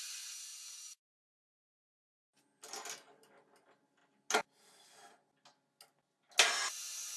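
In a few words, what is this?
lathe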